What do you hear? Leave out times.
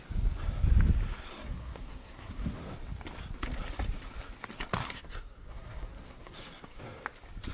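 Mountain bike riding over rough, rocky trail: the tyres clatter and the bike knocks and rattles over the ground.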